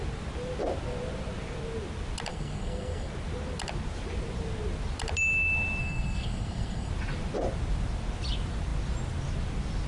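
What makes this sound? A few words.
spoon on bowl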